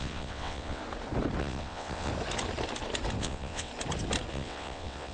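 Mountain bike riding a dirt trail, with wind buffeting the action camera's microphone and tyre rumble underneath. A quick run of clicks and rattles comes from about two and a half to four and a half seconds in, as the bike goes over rough ground.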